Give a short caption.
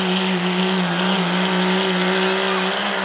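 Turbocharged Dodge Ram Cummins diesel pickup pulling a sled at full throttle, with a high turbo whistle over a steady engine note.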